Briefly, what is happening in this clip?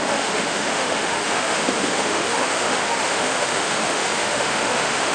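Steady rushing of a swollen river in flood, its muddy current running fast and even.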